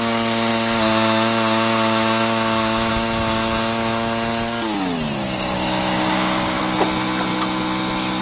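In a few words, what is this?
sawmill engine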